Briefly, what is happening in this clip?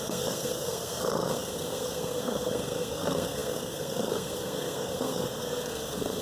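Domestic cat purring softly and steadily while having its chin scratched.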